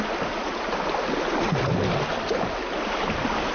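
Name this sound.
river rapids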